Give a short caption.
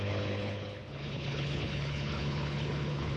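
Motorcycle engine running at a steady road speed under constant wind rush.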